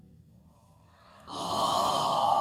sigh breath ghost slow clean version-5 (215-v2) Han van Bakel
Abraçant (Embrace)
Molt- (Multi-)
Talenti (Talented (persons/beings) )
Riu (Flowing)
Agrupació (Bundling)
Radiant (Glow/Radiate) toGETHER
AMTRAR
ghost, sigh, breathing, van, han, beneden-leeuwen, breath, slow